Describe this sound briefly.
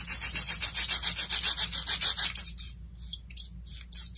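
Zero-G Beyblade ripcord being worked through its launcher.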